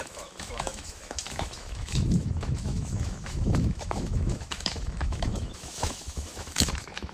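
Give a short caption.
Horses walking on a hard, dry woodland dirt track, hooves clopping.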